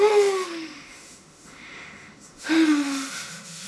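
A person sighing twice, each sigh sliding down in pitch, the second about two and a half seconds after the first.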